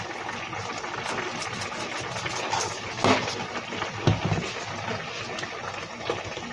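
Beef in a sweet soy sauce simmering in a skillet, a steady bubbling hiss. There is a sharp knock about three seconds in and a softer one a second later, and a wooden spatula stirs the pan.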